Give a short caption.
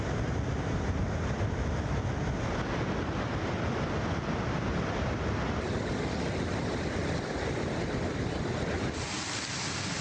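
Rushing muddy floodwater, a steady loud noise of water pouring and churning, with wind buffeting the microphone.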